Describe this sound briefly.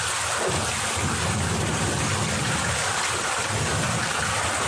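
Heavy rain falling steadily on a paved street, a constant even hiss of splashing.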